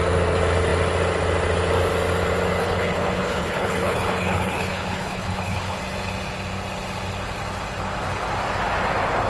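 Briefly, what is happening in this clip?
Caterpillar 140K motor grader's six-cylinder diesel engine running under load as the grader blades soil, a steady low hum.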